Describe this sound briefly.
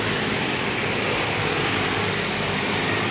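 Engine and road noise of a car driving along a town street, a steady hum and tyre rush, with motorbike traffic alongside.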